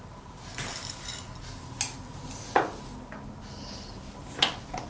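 Light metallic clicks and rustling as a thin annealed titanium strip is handled in the fingers for bending, with three sharp clinks: about two seconds in, near three seconds, and near the end. A faint steady high whine runs underneath.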